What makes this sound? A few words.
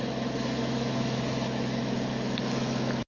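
hum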